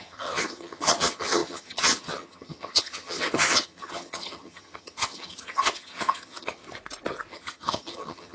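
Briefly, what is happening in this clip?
Close-miked chewing and biting: irregular wet mouth smacks and small crunches as a person eats braised meat.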